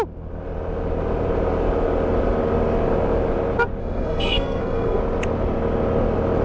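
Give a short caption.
Yamaha Smash underbone motorcycle's single-cylinder four-stroke engine running steadily while riding.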